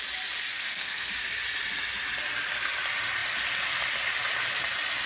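Raw fish fillets frying in hot canola oil in a nonstick pan: a steady sizzle with small pops.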